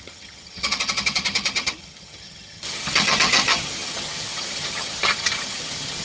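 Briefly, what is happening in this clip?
Pneumatic impact wrench working the wheel nuts on a Caterpillar 637 scraper wheel, in three bursts.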